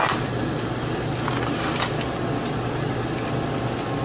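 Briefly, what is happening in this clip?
Hands crumbling blue gym chalk blocks and squeezing the loose chalk powder: soft crunching and scraping, with a few sharper crackles now and then. A steady low hum runs underneath.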